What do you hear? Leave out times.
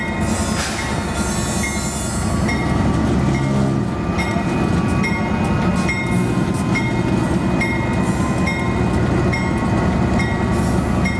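Union Pacific diesel locomotive running loudly at a grade crossing, stopped after locking up and trying to get moving again, with a steady rumble and a faint, slowly shifting whine.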